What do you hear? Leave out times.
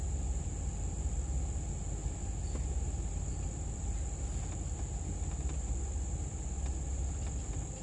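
A 4x4 engine and drivetrain rumbling low and steady as the vehicle creeps down a rutted dirt trail, with a few faint knocks. Insects drone steadily at a high pitch over it.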